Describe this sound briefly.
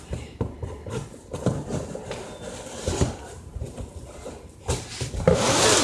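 A knife cutting and scraping through the packing tape and cardboard of a large shipping box.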